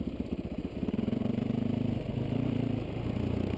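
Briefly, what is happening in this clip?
Yamaha WR450F's single-cylinder four-stroke engine on the move, its pitch rising and falling as the throttle is opened and shut. Loose gravel and broken road surface crunch and clatter under the tyres, heard from a helmet-mounted camera.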